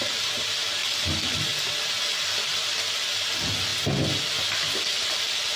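Cubed pork belly frying in a wok, a steady sizzling hiss. A soft low thump comes a little over half a second in, and a louder one about three and a half seconds in.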